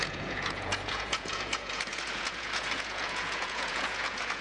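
Ice hockey rink noise: an irregular scatter of sharp clicks and knocks over a steady background, from sticks, skates and pucks on the ice or sparse clapping. A low hum dies away just after the start.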